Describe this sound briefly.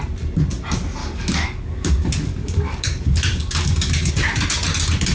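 Small dog jumping and scrabbling, its claws clicking and scratching on the vinyl floor and the door frame, with some whimpering.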